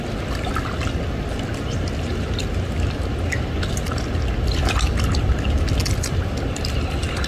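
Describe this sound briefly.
Water lapping and splashing softly in a swimming pool as children move through it, over a low steady rumble.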